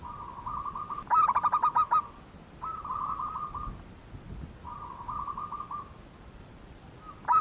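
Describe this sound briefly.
Zebra dove (perkutut) singing.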